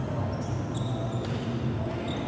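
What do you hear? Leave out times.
Badminton rally on a wooden indoor court: sharp racket strikes on the shuttlecock and many short, high squeaks of court shoes, echoing in a large hall over a steady low hum.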